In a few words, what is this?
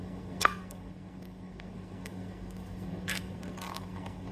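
air freshener tin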